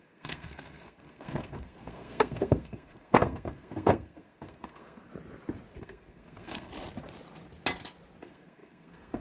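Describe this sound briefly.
Irregular knocks, clacks and small metallic rattles of hands-on work on a sheet-metal roof: footsteps and tools set down and picked up on the metal sheets, including a caulking gun and a bag of screws.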